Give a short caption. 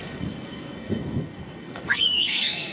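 Wind rumbling on the microphone throughout.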